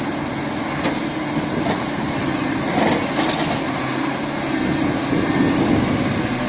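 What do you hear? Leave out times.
Vibratory pile hammer driving sheet piles: steady machinery noise with engine sound beneath, holding about level throughout.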